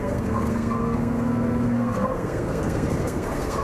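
MCW Metrobus's Cummins diesel engine running as the double-decker bus drives along, heard from inside the upper deck, with a steady hum that drops away a little over halfway through.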